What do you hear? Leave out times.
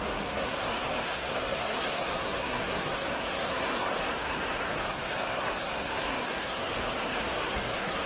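Rain-swollen creek in high flow, fast muddy water rushing and churning over standing waves in a steady wash of noise.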